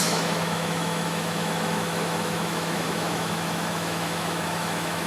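Steady hum and hiss of an automatic L-welding machine running through the alignment (Angleichen) phase of its heated-tool welding cycle, with one light click under half a second in.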